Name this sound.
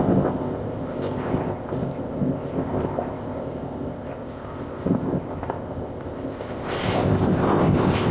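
wind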